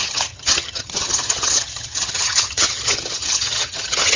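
Clear plastic wrap crinkling and tearing in quick, irregular crackles as it is pulled off a rolled canvas.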